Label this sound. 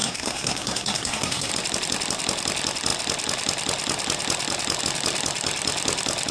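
model engine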